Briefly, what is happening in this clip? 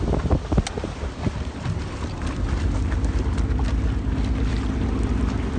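Wind buffeting the microphone on a motorboat under way across choppy lake water.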